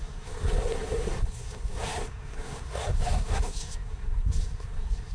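Electric motor and drivetrain of an Axial SCX10 RC rock crawler whining as it works through loose dirt. The pitch wavers at first, then rises and falls four times in quick succession with short throttle bursts, over a constant low rumble.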